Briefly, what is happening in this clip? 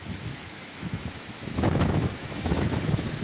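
Strong dust-storm wind buffeting the microphone.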